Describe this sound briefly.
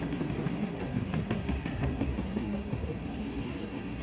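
Empty coal hopper cars of a freight train rolling past close by: a steady rumble of steel wheels on the rail, with a rapid run of clicks as the wheels pass over rail joints.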